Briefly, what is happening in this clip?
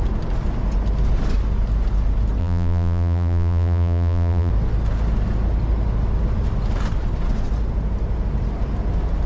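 Inside a MAN truck's cab while driving: a steady low drone of diesel engine and tyre noise. A few faint clicks and rattles sound through it.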